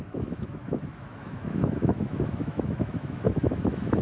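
Wind buffeting the microphone of a vehicle moving along a paved street, with road and engine noise underneath: a low, irregular rumble that eases slightly about a second in.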